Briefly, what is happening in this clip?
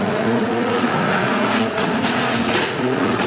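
Peugeot 208 Rally4's turbocharged three-cylinder engine, driven hard.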